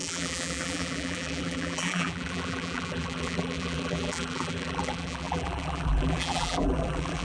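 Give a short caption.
Noodles, pork and cabbage stir-frying in a wok.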